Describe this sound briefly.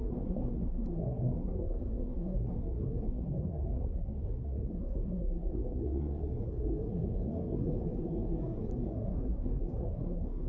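Mazda MX-5 RF's four-cylinder petrol engine and tyre noise heard from inside the car while driving: a steady low rumble.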